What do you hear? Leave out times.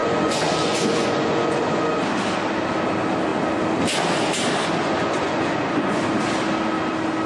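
Steel coil cut-to-length line with a hydraulic shear running: a steady motor hum and whine over a rattling roller noise.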